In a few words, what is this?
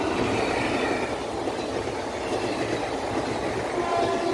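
train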